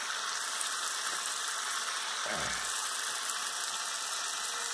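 Steady rushing road and wind noise of a car on the move, an even hiss at a constant level, with a brief voice-like sound about two and a half seconds in.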